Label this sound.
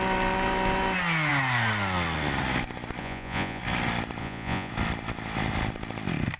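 brush cutter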